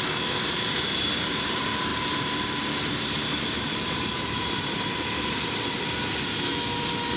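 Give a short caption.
Fendt Vario 820 tractor running under load with a Dragone Butterfly triple flail mulcher shredding a dry cover crop: a steady, loud mechanical drone with a whine from the machinery.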